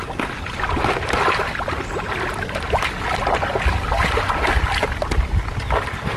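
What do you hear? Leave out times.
Shallow stream water splashing and sloshing irregularly as bare feet wade through it and hands feel along the bottom.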